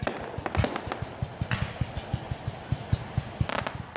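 Aerial fireworks going off: sharp bangs and crackling pops at irregular intervals, with a quick cluster of reports about three and a half seconds in.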